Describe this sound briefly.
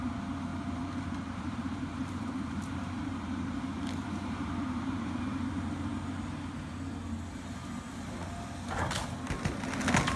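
John Deere tracked excavator's diesel engine running steadily under load.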